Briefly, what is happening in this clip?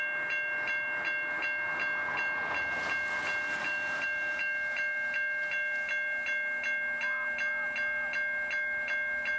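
Level crossing warning bell ringing steadily in rapid, evenly repeated strokes.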